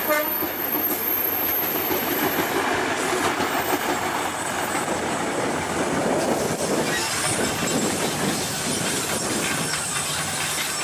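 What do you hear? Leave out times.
KA Bandara YIA Ekspres diesel multiple unit approaching and running past, its wheels clattering over the rails.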